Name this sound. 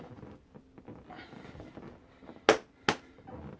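footsteps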